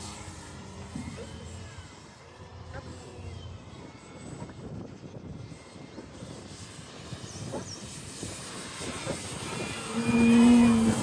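Electric RC aerobatic plane's motor and propeller heard faintly at a distance, growing louder near the end as a steady hum when the plane comes closer.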